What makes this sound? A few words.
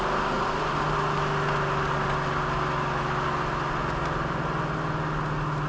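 vehicle engine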